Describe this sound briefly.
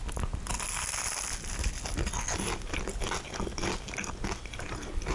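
Close-miked biting and chewing of a kouign-amann, its caramelized, crisp sugar crust crunching between dense small chewing clicks.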